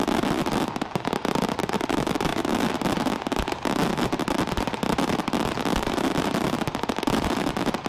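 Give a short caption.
A dense finale barrage of aerial firework shells bursting in rapid, unbroken succession.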